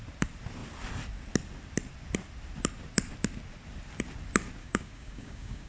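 Apple Pencil tip tapping on an iPad's glass screen: about a dozen faint, sharp clicks at irregular intervals.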